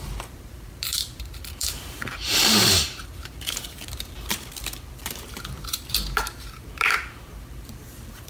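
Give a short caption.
Clear plastic shim cases being opened and handled: scattered sharp clicks and taps, with two short rustling scrapes.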